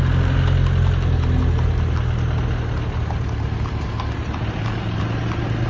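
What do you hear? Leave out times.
A motor vehicle's engine running close by.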